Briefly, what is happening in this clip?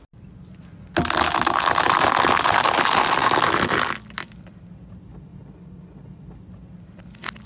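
Car tyre crushing things.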